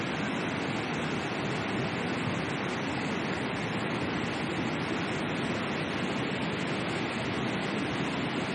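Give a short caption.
Steady rushing noise of a muddy, flood-swollen river.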